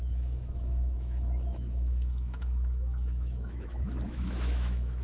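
Sportfishing boat's engine running with a steady low drone, with a brief rush of noise about four seconds in.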